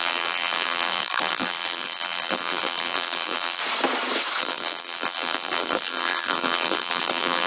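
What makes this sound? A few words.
wiping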